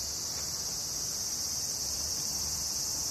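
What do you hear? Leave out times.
A dense, steady chorus of summer cicadas buzzing.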